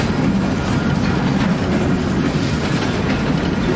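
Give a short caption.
Freight train rolling on the rails in a steady, continuous rumble, with occasional sharp clicks from the wheels.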